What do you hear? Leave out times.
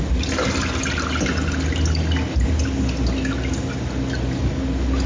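Water-soaked rice being tipped and scooped from a steel bowl into an Instant Pot's inner pot: wet dripping with scattered light clinks and scrapes.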